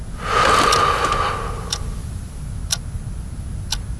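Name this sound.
clock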